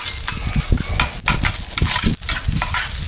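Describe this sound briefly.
Metal spatula stirring and scraping a frying spice-paste mixture around a nonstick frying pan over a steady sizzle.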